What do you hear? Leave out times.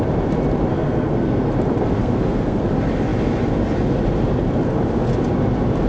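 Steady road and engine noise heard from inside a moving car, with wind rushing past.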